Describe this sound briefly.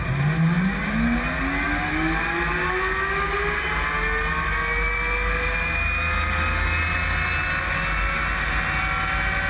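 Jet drag car's turbine engine spooling up.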